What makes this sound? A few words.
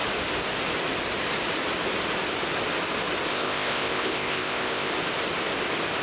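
rushing noise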